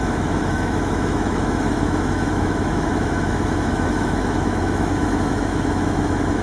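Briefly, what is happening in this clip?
Truck crane's diesel engine running steadily, with no change in speed.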